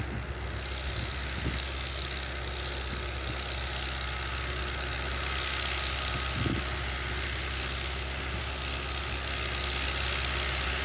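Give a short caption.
MB-trac 900 turbo's six-cylinder turbodiesel engine running steadily under load as the tractor pulls a cultivator through stubble, heard from a distance and slowly getting louder as it approaches.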